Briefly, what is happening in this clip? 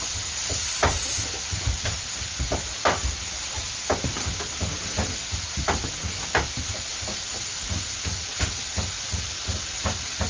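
Food sizzling steadily in a frying pan.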